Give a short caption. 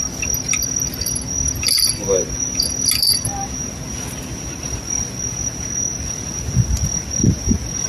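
Steady high-pitched insect trill.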